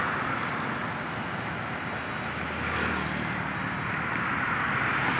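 Steady road traffic on a multi-lane highway: cars and motorbikes passing, their tyres and engines blending into a continuous hiss, swelling slightly about halfway through.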